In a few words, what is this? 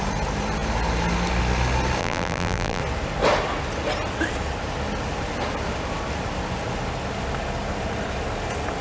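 vehicle engine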